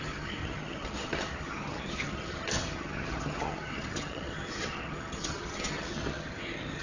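Glossy trading cards being handled on a tabletop: soft sliding and scattered light clicks and taps as cards are picked up and set down, with a sharper tap a little under two and a half seconds in and another near the end.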